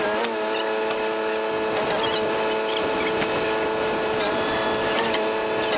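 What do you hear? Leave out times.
An engine running at a steady speed, a constant hum made of several held tones.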